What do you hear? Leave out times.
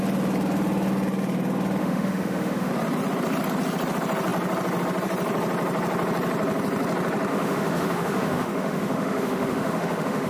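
The motor of a small wooden fishing boat running steadily at an even pitch as the boat travels across the water.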